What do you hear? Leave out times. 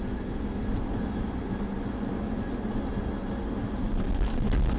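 Steady road and engine noise inside a car cruising on a highway, with a constant low hum.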